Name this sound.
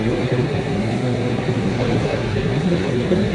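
car interior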